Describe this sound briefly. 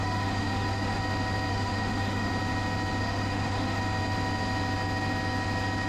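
Steady mechanical drone, like an engine running, with several constant whining tones over a low hum; it does not change at all.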